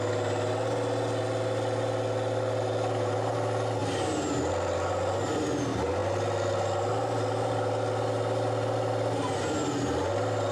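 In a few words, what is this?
truck engine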